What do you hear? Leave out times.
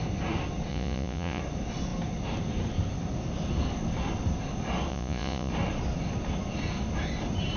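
Interior running noise of a Taiwan Railway EMU600 electric multiple unit in motion: a steady rumble of the wheels on the rails, with a thin steady whine above it and scattered light clicks.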